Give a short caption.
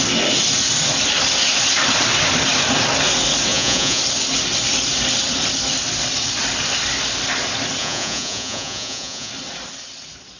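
A water-cooled stone-cutting machine (bridge saw with CNC spindle) running with a steady hum.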